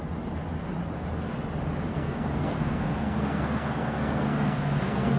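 Low, steady engine drone, growing gradually louder toward the end.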